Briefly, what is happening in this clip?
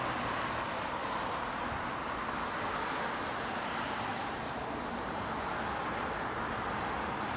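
Steady roar of road traffic, cars and buses passing on a wide multi-lane city street.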